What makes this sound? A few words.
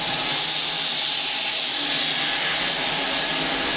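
vacuum cleaner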